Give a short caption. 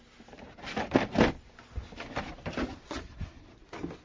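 Cardboard box and packing paper rustling, scraping and knocking as the Starlink dish is pulled out of its packaging.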